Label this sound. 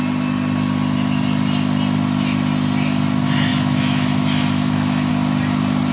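hot air station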